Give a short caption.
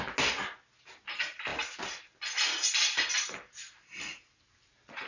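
A heavy all-iron guan dao spun and swung through the air: a string of sharp whooshes mixed with knocks, clatter and foot stamps on a concrete floor.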